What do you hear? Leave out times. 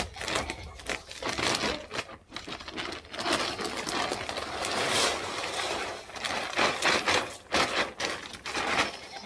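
Livestock feed being poured from a plastic feed bag into a bin, with the bag rustling and crinkling as it is handled and shaken empty.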